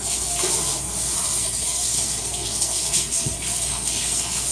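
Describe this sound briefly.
Kitchen sink tap running steadily.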